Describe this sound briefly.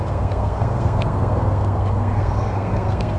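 A motor vehicle's engine running nearby: a steady low drone with a rushing noise over it.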